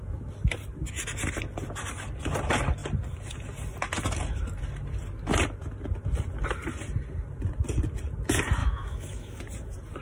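Paper rustling and scraping in several short bursts, from pages being handled and turned.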